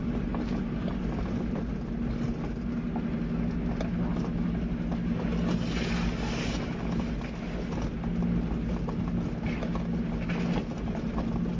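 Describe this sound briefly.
4x4 driving along a rough gravel track: a steady engine drone under the noise of tyres on loose stones.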